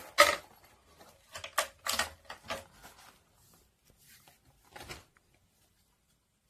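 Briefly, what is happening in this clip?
Irregular plastic clicks, taps and rustles from handling a plastic toy stroller and a plush toy puppy.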